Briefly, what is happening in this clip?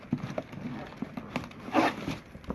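Packing wrap crinkling and rustling as a wrapped item is unwrapped by hand.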